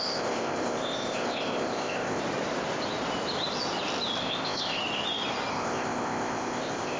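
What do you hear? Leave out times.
Wild songbirds chirping in short, high calls that come in scattered clusters, over a steady rushing background noise.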